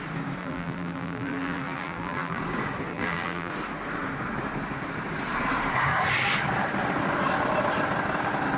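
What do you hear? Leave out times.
Heavy diesel engines of a truck crane and a tank-carrying trailer truck running steadily.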